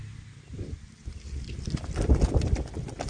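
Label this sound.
wind noise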